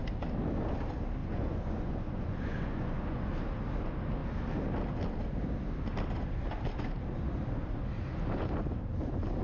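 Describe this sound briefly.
Riding noise of a bicycle on rough, cracked pavement, heard on the bike's camera: a steady rumble with wind buffeting the microphone and frequent small jolts and rattles.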